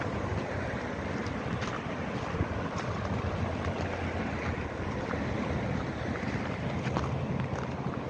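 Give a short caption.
City street traffic: a steady wash of car tyres and engines passing on the road, with wind buffeting the microphone and faint footsteps on icy pavement.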